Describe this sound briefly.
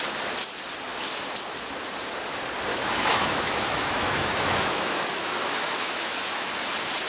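Water running through a concrete storm-drain tunnel.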